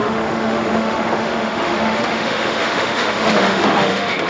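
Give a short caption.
Link-Belt 2800 tracked excavator working a pile of broken rock: its diesel engine runs steadily under hydraulic load while rock and steel clatter and knock irregularly, louder in several stretches as the bucket digs and dumps.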